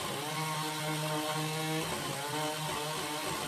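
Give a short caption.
Gasoline chainsaw running at high throttle and cutting into a large log. Its engine note wavers and dips a couple of times under the load of the cut.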